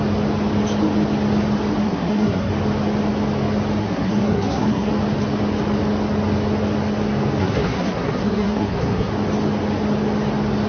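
Steady mechanical hum with a constant low tone over an even hiss, and a few faint, brief high squeaks.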